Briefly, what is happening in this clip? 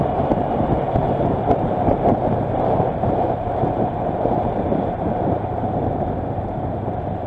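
Kawasaki Versys motorcycle on the move.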